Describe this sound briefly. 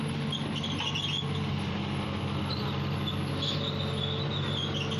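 Excavator diesel engine running steadily, a constant low hum. A scratchy higher sound comes and goes over it.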